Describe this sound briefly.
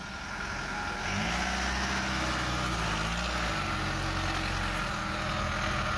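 Land Rover Defender 300Tdi's 2.5-litre four-cylinder turbo diesel engine driving the pickup over rough ground, its revs rising and falling several times.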